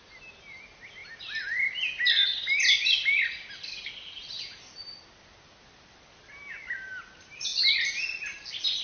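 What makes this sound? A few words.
bird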